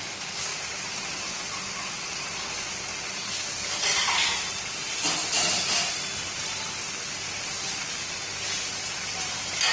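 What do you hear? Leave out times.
Pan of bitter melon and egg simmering on a gas burner.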